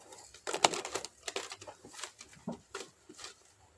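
A deck of tarot cards handled on a tabletop: a run of light, irregular clicks and taps as cards are set down and the deck is squared.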